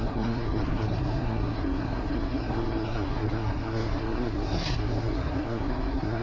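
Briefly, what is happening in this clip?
Diesel railcar running along the line, heard from inside the carriage: a steady drone of engine and rail noise, with a few sharp clicks.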